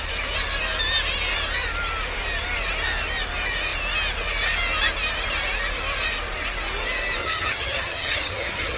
Bempton, UK - Kittiwake soundscape ...
Kittiwake soundscape ... RSPB Bempton Cliffs ... kittiwake calls and flight calls ... guillemot and gannet calls ... open lavalier mics on the end of a fishing landing net pole ... warm ... sunny morning ...
Bridlington, UK, July 2016